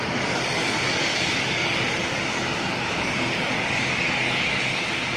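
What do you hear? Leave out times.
Airliner engines running, a loud steady rush with a faint high whine.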